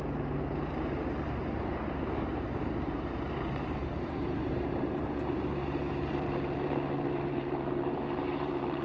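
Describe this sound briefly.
Helicopter approaching to land, heard from a distance: a steady drone of rotor chop and engine.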